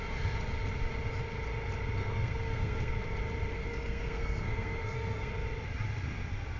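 Yamaha MT-07's 689 cc parallel-twin engine running at a steady cruising speed, its steady note dropping away about six seconds in, under heavy wind rumble on the helmet- or bike-mounted camera's microphone.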